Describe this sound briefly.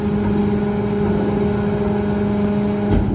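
Heil 5000 rear loader garbage truck running its hydraulic packer.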